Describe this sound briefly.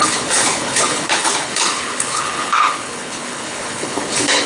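Wooden spatula stirring and scraping fried onions and ginger-garlic paste around a metal pressure-cooker pan, with irregular clicks and scrapes against the metal over a soft sizzle of frying.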